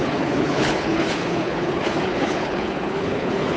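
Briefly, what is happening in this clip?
Moscow Metro 81-717/714 train pulling out of the station.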